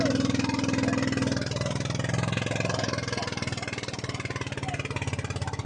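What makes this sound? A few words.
tractor engine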